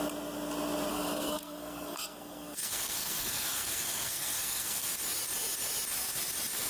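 A steady motor hum, then, from about two and a half seconds in, an engine valve spun in a cordless drill is held against a bench buffer's abrasive wheel, giving a steady rasping hiss as the carbon is buffed off the valve.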